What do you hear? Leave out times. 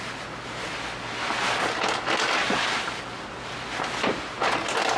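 Rustling and light handling noise in three short bursts, as gloved hands tilt and handle the wet canvas over plastic sheeting.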